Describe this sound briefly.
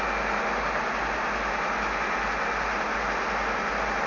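Heavy diesel engines of a crane truck and a tractor running steadily at an unchanging speed.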